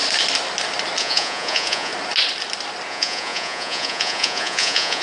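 Scattered sharp clicks and ticks at irregular intervals, several a second, with one louder crack about two seconds in, over a faint steady hiss and hum.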